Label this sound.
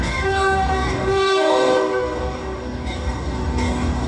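train horn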